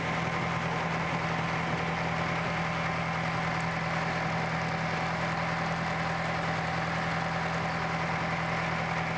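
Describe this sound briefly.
Motorboat engine running steadily at a constant speed, heard from on board, with an unchanging hum.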